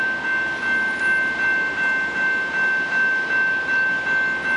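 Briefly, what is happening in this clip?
A bell ringing in rapid, even strokes at one steady pitch, over the low rumble of an approaching diesel freight train.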